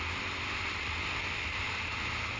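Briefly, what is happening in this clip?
Sport motorcycle engine pulling through a series of curves.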